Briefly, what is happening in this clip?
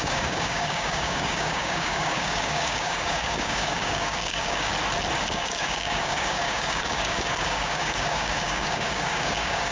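Road bike rolling on tarmac in a group ride, heard from a bike-mounted camera: steady tyre and drivetrain noise with a freewheel ticking, and a few sharper mechanical clicks.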